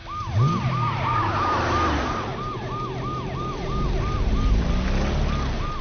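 Police car siren in a fast yelp, sweeping up and down about three times a second, over a vehicle engine that revs up about half a second in.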